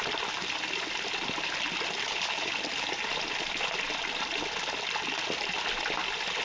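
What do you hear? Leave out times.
Shallow forest stream trickling and splashing steadily over rocks, with a few sharp clicks now and then.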